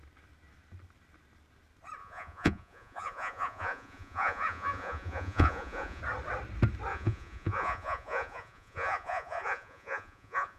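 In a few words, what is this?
dog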